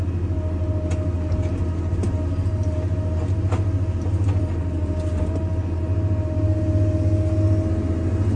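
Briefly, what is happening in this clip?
Ponsse forestry harvester running steadily under load: a constant low engine drone with a steady whine over it, as the boom and harvester head work.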